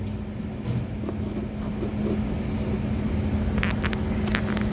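A steady low hum from the vehicle, with a few light clicks and taps about four seconds in as parts are handled under the hood.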